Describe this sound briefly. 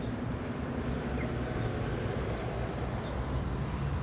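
City street traffic.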